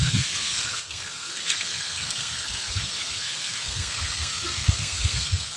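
Steady hiss of water running in a shallow ditch, with a few short low thumps on the microphone.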